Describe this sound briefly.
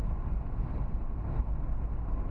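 Steady road and engine noise inside a car cruising at motorway speed: a deep low rumble under tyre hiss, with a few brief swells in the hiss.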